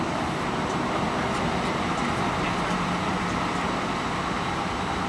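Steady engine and air noise heard inside the cabin of an Airbus A319 airliner taxiing on the jet engines at low power.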